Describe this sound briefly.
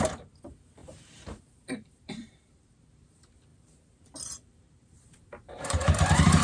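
Juki sewing machine stitching in short stop-and-go runs.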